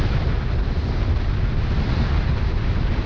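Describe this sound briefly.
Loud, steady wind rush over the camera microphone on a motor scooter riding at speed, a low rumbling roar that hides the engine.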